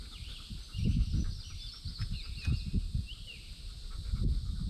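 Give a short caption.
Songbirds chirping in the background over uneven low rumbling thumps close to the microphone.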